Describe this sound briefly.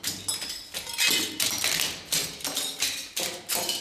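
High-heeled sandals treading on and through a floor littered with shiny strips, a dense, irregular crackling and clicking of heel taps and the strips crinkling and scraping underfoot.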